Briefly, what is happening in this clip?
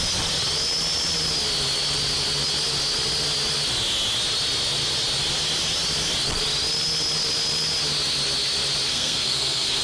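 Small radio-controlled drone's electric motors and propellers whining loudly as heard from its own onboard camera, the pitch rising and falling in step with the throttle as it flies.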